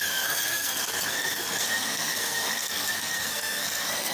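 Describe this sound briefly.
Numatic Hetty 160 vacuum cleaner (620 W, single-speed) running with a small turbo brush tool worked back and forth over carpet.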